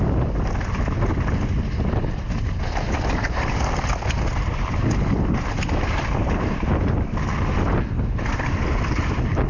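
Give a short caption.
Wind rushing over the camera microphone, mixed with tyre and trail noise from a mountain bike riding a dirt trail. The rush is steady, with scattered sharp clicks and rattles.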